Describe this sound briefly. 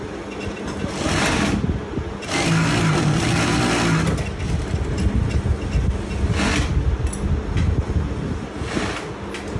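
Industrial lockstitch sewing machine stitching in several short runs.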